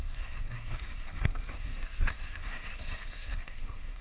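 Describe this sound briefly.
Uneven low rumble of wind and handling noise on a body-worn camera's microphone.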